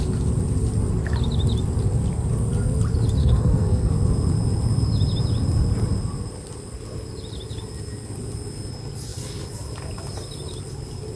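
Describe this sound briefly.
Outdoor ambience by a canal: wind buffeting the microphone, with a deep rumble in two long stretches that start and stop abruptly. In between come faint short bird chirps and a couple of sharp clicks.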